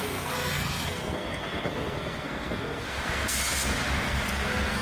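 Diesel semi-truck engine running steadily, with a short burst of air hiss about three and a half seconds in.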